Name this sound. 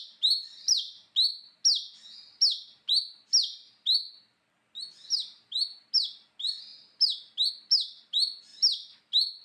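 sunbird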